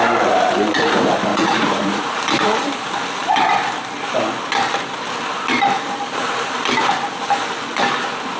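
Metal spatula scraping and knocking against a stainless-steel wok as sliced luffa is stir-fried, over a steady sizzle. The spatula strikes come about once a second.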